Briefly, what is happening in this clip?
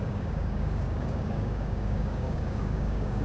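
Steady low mechanical rumble and hum of outdoor background noise, even and unbroken throughout.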